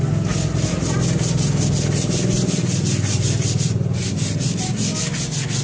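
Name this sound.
sandpaper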